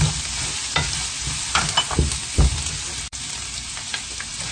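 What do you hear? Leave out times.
Garlic, green onion and shrimp sizzling in a frying pan while being stirred, with a wooden spatula knocking and scraping against the pan now and then.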